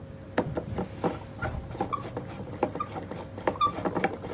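Flat-blade screwdriver unscrewing the high-speed main jet from a two-stroke outboard carburetor: a run of small, irregular metal clicks with a few short squeaks as the blade turns in the jet.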